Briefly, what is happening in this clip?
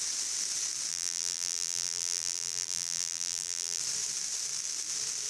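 Chopped onions and garlic sizzling steadily in hot oil in a nonstick frying pan as they are stirred, being lightly fried.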